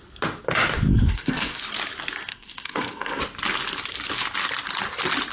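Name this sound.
plastic bag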